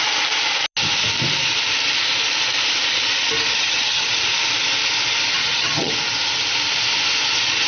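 Raw chicken pieces frying in hot oil with onions in a large aluminium pot, stirred with a slotted metal spoon: a steady sizzling hiss that drops out for an instant about half a second in.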